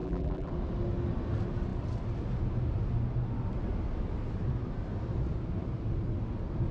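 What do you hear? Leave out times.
Steady, loud rumbling ambience of a large exhibition hall: a low, even wash of noise with a faint steady hum through it.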